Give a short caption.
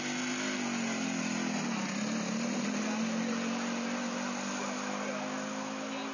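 Engine of a student-built formula race car running at a steady, high pitch, its speed wavering slightly as the car turns circles.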